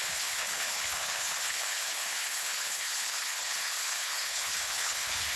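Many fountain jets splashing steadily into a large ornamental pool, a continuous rushing hiss of falling water.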